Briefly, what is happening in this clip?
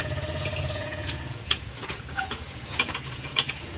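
Wrench ratcheting and metal clicking as wheel nuts are undone on a car wheel, with three sharper clinks.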